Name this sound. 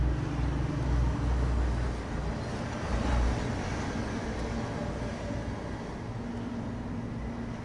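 background rumble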